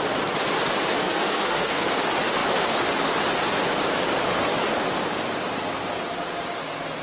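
Mountain river rushing in a steady, even wash of water noise that grows quieter about four and a half seconds in.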